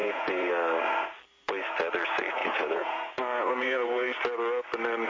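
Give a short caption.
Voices over a narrow-band spacewalk radio loop, hard to make out, with frequent sharp clicks from the link.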